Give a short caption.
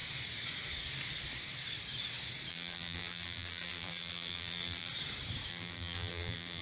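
Steady high-pitched insect chorus of tropical forest ambience.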